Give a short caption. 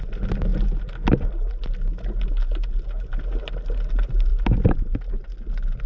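Muffled underwater sound heard through a camera's waterproof housing.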